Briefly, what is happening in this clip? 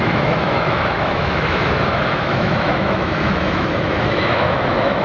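Boeing 767-300ER's twin jet engines.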